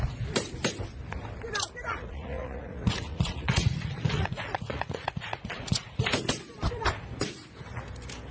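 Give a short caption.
Heavy small-arms fire: rifles shooting rapid, overlapping shots and bursts.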